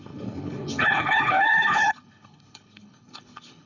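A rooster crows once, loud, about a second in, its call stepping up in pitch. It is cut off abruptly about two seconds in, leaving a much quieter background.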